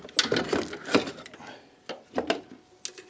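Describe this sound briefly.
Plastic and rubber engine-bay parts being handled and pulled free.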